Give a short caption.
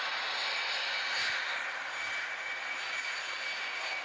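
Airbus A319-111's twin CFM56 turbofan jet engines at takeoff power during the takeoff roll.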